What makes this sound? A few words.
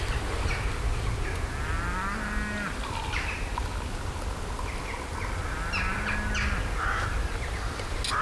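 bird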